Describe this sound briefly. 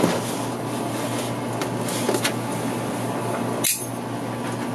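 Plastic-wrapped, taped cardboard parcel being opened by hand.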